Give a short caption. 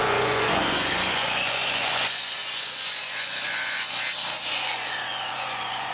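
Electric miter saw cutting small branches into firewood lengths.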